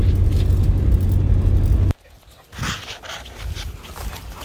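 4x4 engine and cabin rumble, steady and low, while the vehicle crawls up a steep dirt track in low range. It cuts off abruptly about two seconds in. After that come quieter, scattered rustles and footfalls of pig dogs moving about.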